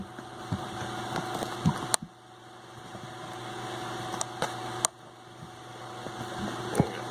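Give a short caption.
A camera being handled and repositioned on its stand: scattered clicks and knocks, a few close together, over a steady electrical hum.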